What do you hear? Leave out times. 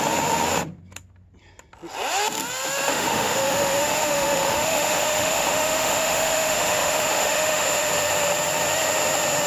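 EGO 14-inch cordless electric chainsaw cutting through an oak block.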